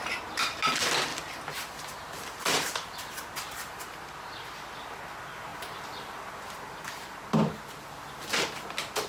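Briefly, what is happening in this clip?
Gym weights knocked down onto a wooden box, three sharp knocks with a dull thud.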